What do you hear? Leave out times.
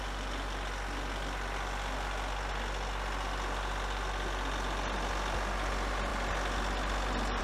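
Compact tractor with a front loader.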